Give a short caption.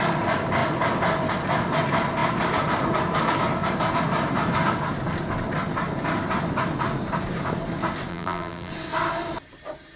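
One-foot gauge 0-4-2 tank steam locomotive working.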